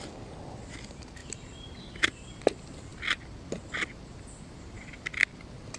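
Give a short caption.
Pocket knife cutting and scraping a bolete mushroom.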